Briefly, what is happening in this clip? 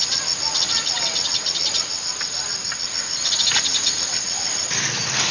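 Insects chirping faintly in a steady high-pitched trill, with a few soft ticks. The sound changes abruptly a few times.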